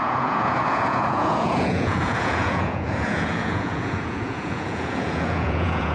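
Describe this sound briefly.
Jet airliner flying high overhead: a broad, distant roar that swells and fades several times.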